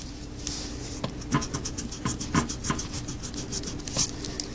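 Pen writing on paper: a run of short, faint, irregular scratching strokes, the strongest about four seconds in.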